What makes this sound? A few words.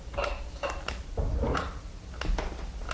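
clock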